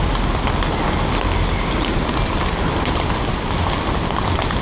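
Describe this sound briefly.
Water drops pattering steadily on wet woodland foliage, with scattered sharp ticks of single drops.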